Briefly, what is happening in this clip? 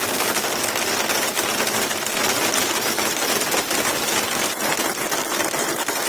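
Hailstorm with heavy rain: hailstones and rain pelting terracotta roof tiles and the ground in a dense, steady clatter of countless small impacts.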